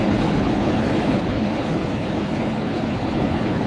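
Steady rumble and hiss inside the cab of a large truck driving in heavy rain: engine, tyres on the wet road and rain on the cab mixed together.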